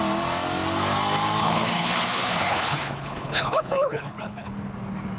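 BMW E92 M3's S65 V8 through a cat-deleted, straight-piped titanium exhaust, heard from inside the cabin under a hard pull: the engine note climbs in pitch for about three seconds, then drops off suddenly and runs on at lower revs.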